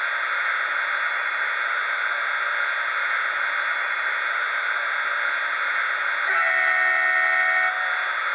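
Sound decoder of an N gauge ÖBB Taurus electric locomotive model, standing still, giving out a steady hiss; about six seconds in it sounds its horn, one loud blast of several tones together lasting about a second and a half.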